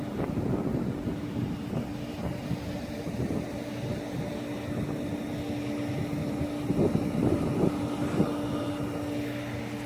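A steady machine hum holding one pitch throughout, under irregular low rumbles of wind buffeting the microphone that are strongest about six and a half to seven and a half seconds in.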